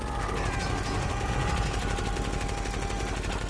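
Rapid, continuous movie gunfire, a dense unbroken stream of shots, with a steady held tone running over it.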